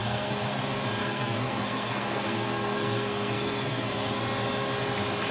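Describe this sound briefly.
Steady hum of a powered-up CNC Swiss lathe standing idle: its fans and motors give an even rushing sound with several steady low tones.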